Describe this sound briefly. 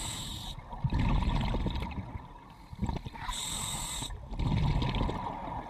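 Scuba diver breathing through a regulator underwater.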